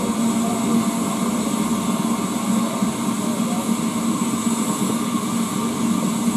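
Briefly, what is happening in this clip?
BR Standard Class 4MT 4-6-0 steam locomotive No. 75078 standing with steam up, giving a steady hiss over a low, even hum.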